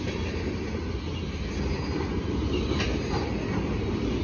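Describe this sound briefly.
Freight train's covered hopper cars rolling past close by: a steady rumble of steel wheels on rail, with scattered sharp clacks from the wheels.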